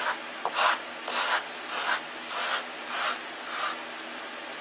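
Sandpaper on a hand sanding block rubbing over a balsa wood wingtip in back-and-forth strokes, about two a second, with a short pause near the end.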